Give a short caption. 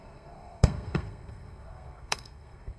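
Aerial fireworks shells bursting.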